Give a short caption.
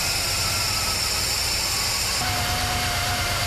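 Small-block Chevy V8 with FiTech throttle-body fuel injection starting.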